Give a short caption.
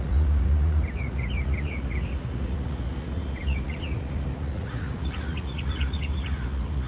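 Wild birds singing outdoors: repeated short phrases of rapid notes, several in a row, with thin high chirps over a steady low rumble.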